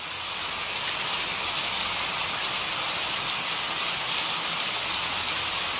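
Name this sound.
rain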